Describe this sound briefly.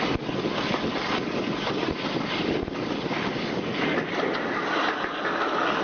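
Railway coach running along the line, heard from an open window.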